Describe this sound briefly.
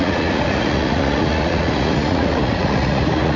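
Freight cars of a long mixed freight train rolling past: a steady rumble of steel wheels on rail, with clickety-clack as the wheels cross the rail joints.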